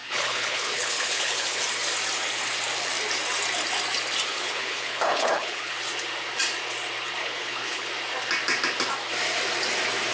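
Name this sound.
sizzling food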